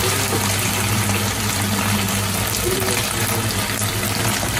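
Fried chicken pieces sizzling in a honey sauce in a frying pan, a steady hiss, while a spatula stirs them.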